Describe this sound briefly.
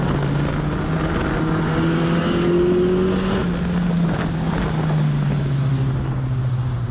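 Banger-racing car's engine heard from inside its stripped-out cabin, running hard under throttle. The engine note climbs and drops several times as the revs rise and fall.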